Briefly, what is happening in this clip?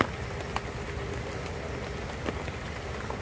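Heavy rain falling steadily on a flooded river and the leaves around it: a dense, even hiss with scattered drop ticks.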